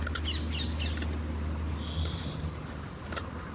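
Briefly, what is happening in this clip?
Blade of an SRM 9019 folding knife whittling a wooden stick.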